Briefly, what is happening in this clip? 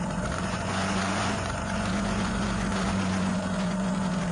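Motorcycle engine running at road speed with wind rushing over the microphone.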